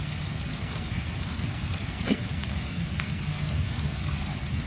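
Light rain pattering with scattered faint ticks over a steady low rumble of wind on the microphone, and one sharper tap a little over two seconds in.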